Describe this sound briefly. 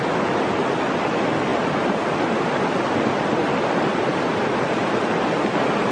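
Steady rushing of a shallow, rocky river's flowing water, an even noise with no pauses.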